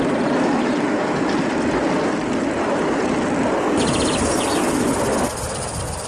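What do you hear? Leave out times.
Live-steam garden-scale Southern Pacific F4 2-10-2 locomotive running past, with the rolling clatter of its train of hopper wagons on the track.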